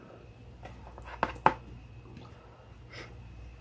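Mostly quiet, with a few faint clicks and scrapes of a spatula against a casserole dish as a piece of lasagna is lifted out: two about one and a half seconds in, and a weaker one near the end.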